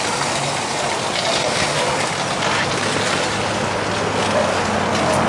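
Steady outdoor hiss with a few scattered faint clicks and ticks, fading in at the start.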